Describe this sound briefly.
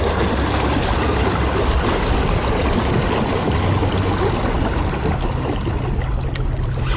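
Steady rushing and splashing of water around a fishing kayak.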